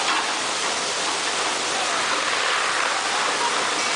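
A dense mass of small fish thrashing and splashing at the surface of a purse seine net pulled tight against the boat's side, a steady splashing hiss.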